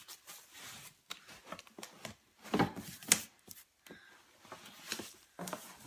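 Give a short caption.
Bubble wrap crinkling and rustling as wrapped pots and cardboard packing are pulled out of a box, with a few louder knocks.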